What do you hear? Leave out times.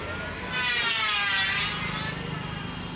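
Street traffic.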